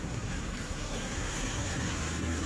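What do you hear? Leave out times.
VW Beetle-based off-road buggy's engine running as it drives over muddy forest ground.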